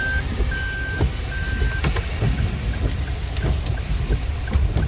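A car's parking-sensor beeper inside the cabin: long beeps about once a second, then short, quicker beeps from about two seconds in, the sign of the car closing on an obstacle while parking. Under it, low engine and road rumble and scattered taps of rain on the car.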